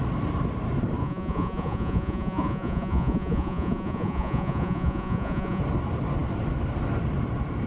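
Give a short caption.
Electric train running steadily along the line, heard from inside the front car: a continuous rumble of wheels on rail with a faint steady whine above it.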